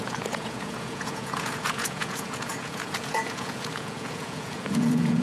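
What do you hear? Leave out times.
Dog crunching dry kibble from a steel bowl, a scatter of small clicks and crunches.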